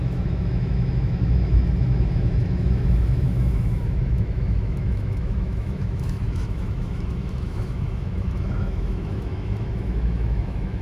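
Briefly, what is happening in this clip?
Car engine and road rumble heard from inside the cabin while driving slowly.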